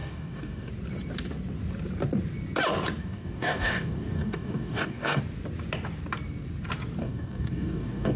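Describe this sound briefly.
Scattered clicks and short scrapes of hands and a tool working the plastic housing of a patient monitor while it is put back together.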